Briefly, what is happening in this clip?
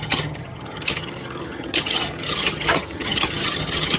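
Two Beyblade Burst spinning tops whirring in a plastic stadium and clacking sharply against each other.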